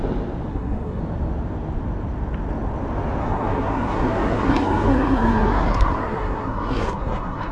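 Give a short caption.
Wind rushing over the microphone and road noise from a moving e-bike, a steady low rumble that swells and eases with the ride.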